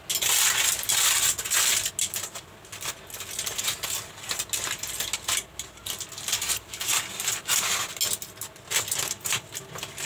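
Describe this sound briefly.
Aluminium foil crinkling and rustling in irregular bursts as a foil wrapping on a plate is pulled open.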